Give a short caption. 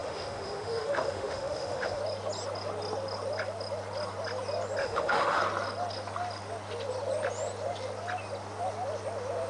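Outdoor bush ambience of many birds chirping and calling, with a steady high insect ticking underneath.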